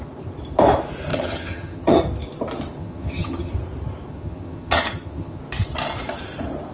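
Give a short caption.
Hands kneading a sticky peanut butter dough in a stainless steel mixing bowl: irregular clicks and knocks against the metal bowl.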